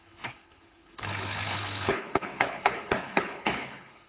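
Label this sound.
milk pitcher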